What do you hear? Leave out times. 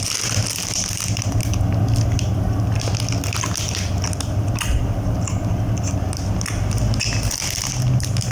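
Close-up chewing of soft bread.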